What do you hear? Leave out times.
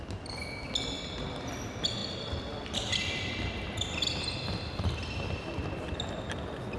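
Sports shoes squeaking on a hall floor as players move and change direction.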